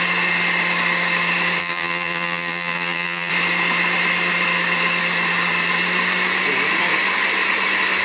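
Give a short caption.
Countertop blender motor running steadily while emulsifying Caesar dressing as olive oil is drizzled in through the lid.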